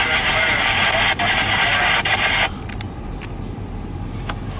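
Railroad scanner radio giving a loud burst of static hiss with no clear words, cutting off abruptly about halfway through when the transmission ends. A few faint clicks follow.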